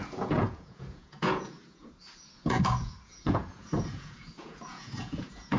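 Wooden blocks knocking against each other as they are set down and stacked: about five separate hollow knocks, the loudest about three seconds in.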